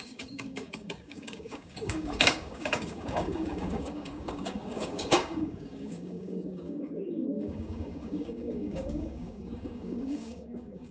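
Racing pigeons cooing over and over. Two sharp knocks cut through, about two and a half seconds in and again about three seconds later.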